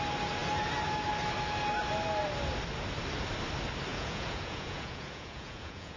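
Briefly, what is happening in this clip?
Waterfall in flood, a heavy rushing of water pouring into its plunge pool.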